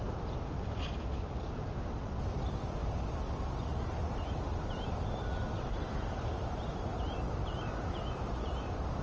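Steady low outdoor rumble, with a small bird's faint, short chirps repeated several times in the second half.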